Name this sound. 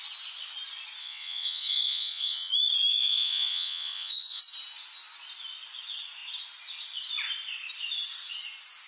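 bird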